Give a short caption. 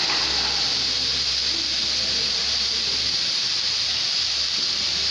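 Several CO2 fire extinguishers discharging at once, their gas pouring out in a steady, loud, high hiss that does not let up.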